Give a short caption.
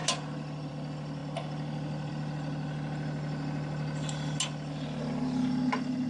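TYM T264 compact tractor's diesel engine idling steadily.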